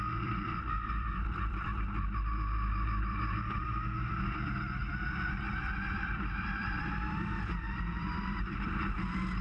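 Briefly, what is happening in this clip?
Dirt-track race car engine heard from inside the cockpit, running hard and steadily, its pitch slowly rising and falling with the throttle around the track.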